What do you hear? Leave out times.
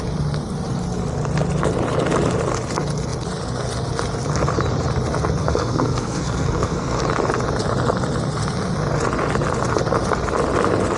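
Onewheel electric board rolling along a woodland trail.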